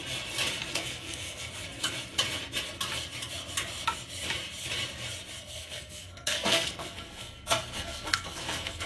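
Wire grill brush scrubbing the steel cooking grate of a charcoal kettle grill in back-and-forth strokes: a rasping metallic scrape with many clicks and rattles against the grate bars, loudest about six and a half seconds in. This is the grate being cleaned of grease left from an earlier cookout.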